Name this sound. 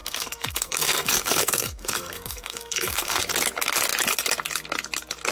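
foil bag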